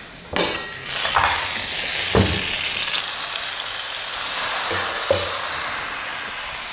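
Hot stainless steel frying pan sizzling, starting suddenly about half a second in as the pan is greased, and carrying on steadily as vegan pancake batter is ladled in and swirled round. A few short knocks of metal on metal from the pan and ladle.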